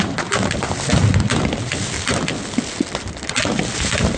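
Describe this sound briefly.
Consumer fireworks going off: a near-continuous run of pops, bangs and crackling from a multi-shot cake firing shells that burst overhead.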